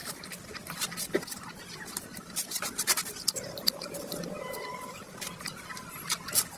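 Eating sounds from hand-eating rice with mutton curry: fingers squishing and scooping the oily rice, then wet chewing and lip smacks, made of many small sharp clicks.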